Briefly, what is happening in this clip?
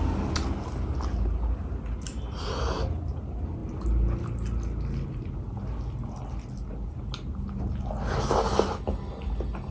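Close-miked chewing and wet mouth sounds of a person eating rice mixed with lentil dal by hand, with a few louder smacks scattered through.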